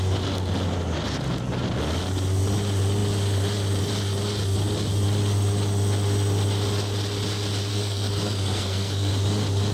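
Polaris RZR 800's twin-cylinder engine running hard under load as the side-by-side drives a dirt track, a steady drone that eases briefly about one and a half seconds in, then comes back up.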